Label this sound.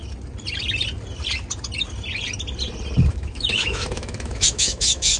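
budgerigar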